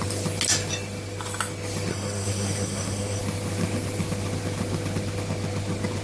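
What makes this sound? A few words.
liquid pouring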